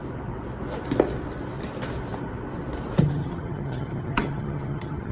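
A cardboard product box handled on a table: a few light taps and clicks of fingers on the cardboard, and one soft thump about halfway through as the box is stood down on the tabletop, over a steady low room hum.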